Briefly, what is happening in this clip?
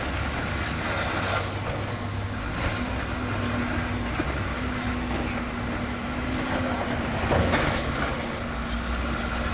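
Diesel engines of an excavator and a crawler bulldozer running steadily as they work gravel, the engine note rising and falling with the load. A few sharp knocks of rock and steel stand out over the hum.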